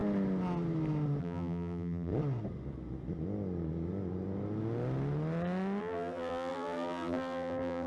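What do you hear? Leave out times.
BMW S1000RR superbike's inline-four engine heard onboard.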